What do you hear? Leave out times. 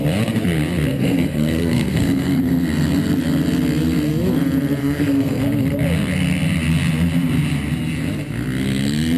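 Race quad's engine running at idle, its pitch wavering up and down throughout.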